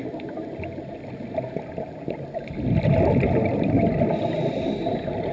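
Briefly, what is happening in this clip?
Scuba breathing through a regulator, heard underwater.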